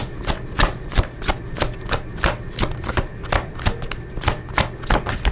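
A deck of oracle cards being shuffled by hand, with a crisp slap of cards about four times a second, stopping just before the end.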